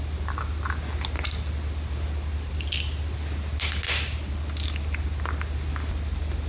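A small clear plastic glitter-filled charm being handled and pried open by hand: light plastic clicks and crackles, with two sharp snaps close together about three and a half seconds in. A low steady hum sits underneath.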